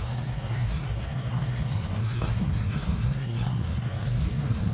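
Steady, high-pitched drone of insects, unbroken throughout, over a continuous low rumble.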